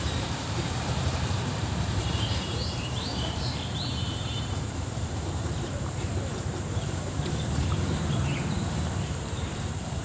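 Steady low background rumble, with a couple of short runs of high, twittering chirps from birds or insects about one and a half to three and a half seconds in.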